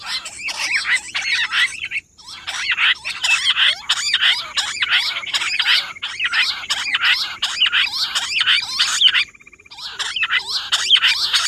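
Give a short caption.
Rock bush quail calling: long, loud runs of rapid, short whistled notes.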